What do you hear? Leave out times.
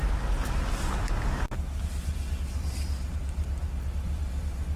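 Steady low rumble of a car driving slowly, heard from inside the car.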